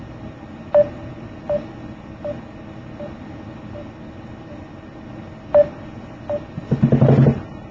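Outgoing call tone from a voice-call app while the call is placed: short, mid-pitched beeps about every three-quarters of a second, some louder than others. Near the end comes a brief, louder, pulsing hum.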